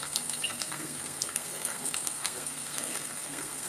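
Onion-tomato masala sizzling gently in a non-stick frying pan: a soft steady hiss scattered with small crackles.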